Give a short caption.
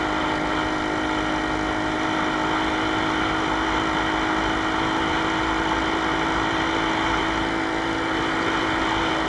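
Jawa 20 Pionýr moped's 50 cc two-stroke single-cylinder engine running at a steady cruising speed while being ridden, heard from the rider's camera.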